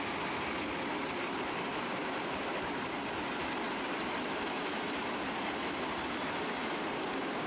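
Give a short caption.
Passenger carriages of a departing train rolling past at low speed, wheels clattering over the rails with a faint squealing tone now and then.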